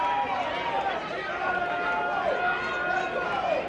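Ringside crowd of spectators, many voices talking and calling over one another at once.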